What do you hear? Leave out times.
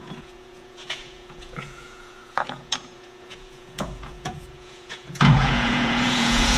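Metal lathe: a few clinks and knocks as cold rolled steel round stock is set and tightened in the three-jaw chuck.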